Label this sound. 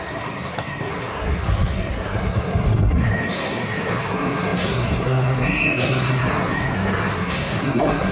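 plastic curtain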